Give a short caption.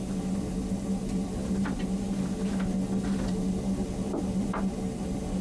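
Light clicks, knocks and clatter of items being handled beside a burning wood stove.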